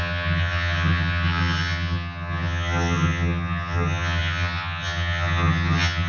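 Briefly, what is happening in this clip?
Diesel engines of tractors and a JCB 3DX backhoe loader running across an earthworks site, heard as a steady low rumble.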